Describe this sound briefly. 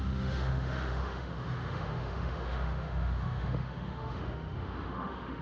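Boeing B-17 Flying Fortress taking off, its four nine-cylinder Wright Cyclone radial engines running at takeoff power with a deep propeller drone.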